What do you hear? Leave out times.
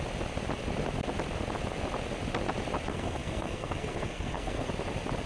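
Lennox heat pump outdoor unit's three-blade fan running, its discharge air blowing straight onto the microphone as loud, crackling wind noise.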